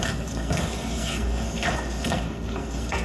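Wooden spoon stirring cherries and their juice in a stainless steel saucepan, with soft wet stirring and several light knocks of the spoon against the pan.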